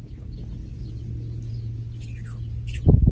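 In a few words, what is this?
animal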